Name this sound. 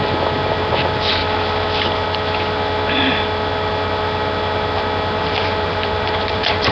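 electrical hum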